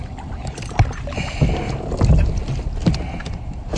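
A hooked bass splashing at the water's surface beside a kayak as it is netted, with scattered knocks and clatter against the kayak, the busiest near the end.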